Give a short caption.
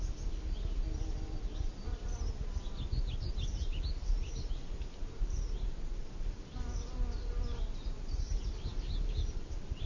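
Flying insects buzzing in passes that come and go, with quick high bird chirps throughout, over a steady low rumble.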